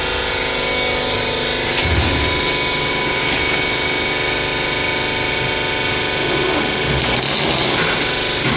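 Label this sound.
baler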